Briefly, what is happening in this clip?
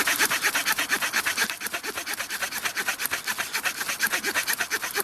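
Small saw blade of a Victorinox Swiss Army pocket knife cutting a wet branch in quick back-and-forth strokes.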